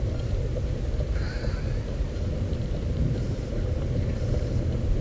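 Steady low rumble of wind on the microphone and tyres rolling on asphalt from a moving bicycle, with a short high call about one and a half seconds in.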